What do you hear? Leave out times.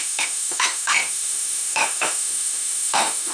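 A utensil scraping and tapping against a plastic bowl as crushed garlic is knocked out onto chicken in a baking dish.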